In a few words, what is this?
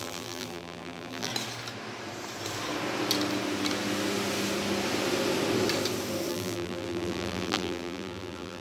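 cutlery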